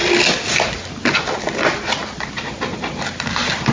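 Scissors cutting through brown kraft paper packaging: a series of short, irregular snips and paper rustles.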